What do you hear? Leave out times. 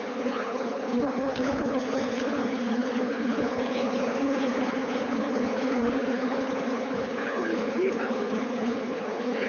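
Honeybees buzzing in a mass at the opening of a wild colony's nest in a brick wall, heard close up: a loud, steady, unbroken hum.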